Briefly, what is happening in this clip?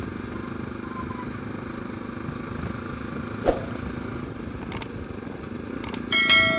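Bajaj Pulsar NS200 motorcycle being ridden, the engine running steadily under road and wind noise, with a few light clicks.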